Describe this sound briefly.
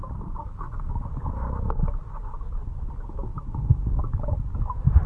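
Underwater river noise heard through a camera housing.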